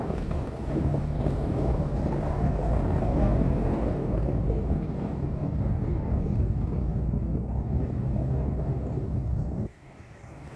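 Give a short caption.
Ford Bronco's 2.7-litre twin-turbo V6 engine running as the SUV moves through snow.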